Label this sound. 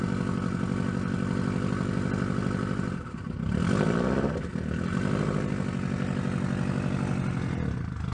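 car engine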